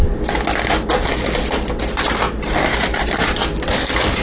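Aluminium foil packet being pulled open by hand, crinkling in irregular crackles, with a sharper crackle about two seconds in.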